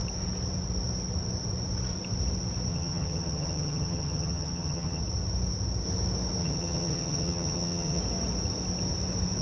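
Crickets chirring in a steady chorus, with a faint steady low hum underneath.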